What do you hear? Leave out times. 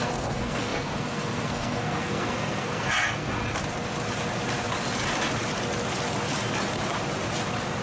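Hitachi demolition excavator running steadily under load, its engine and hydraulics holding a steady whine, while its crusher jaws break into a concrete wall. A few sharp cracks of breaking concrete and falling debris come through.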